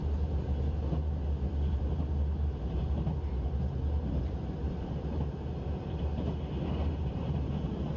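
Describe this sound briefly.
A train running, a steady low rumble with rail noise over it.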